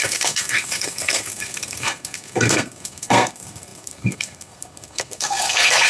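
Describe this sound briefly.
Seasoned cooking water boiling around freshly added rice in a pot: a faint, crackling bubbling hiss.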